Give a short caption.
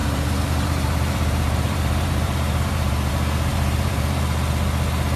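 A heavy diesel engine running steadily.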